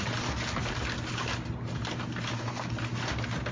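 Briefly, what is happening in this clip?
American Staffordshire bully puppies tearing and crumpling newspaper, a fast, irregular run of paper crackles and rips.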